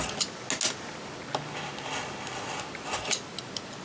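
Utility knife cutting paper along a metal ruler on a cutting mat: a few sharp clicks and scrapes of blade and ruler, loudest just under a second in, with a smaller cluster a little past three seconds.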